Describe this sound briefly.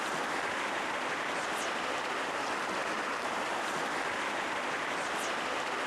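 Shallow mountain stream running over stones at low summer water, a steady, faint rush of water. A few faint high chirps come and go above it.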